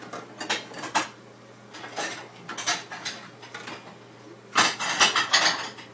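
Dishes clinking and clattering as a toddler handles and stacks them in a low kitchen cupboard, in several short irregular bursts, the busiest about four and a half seconds in.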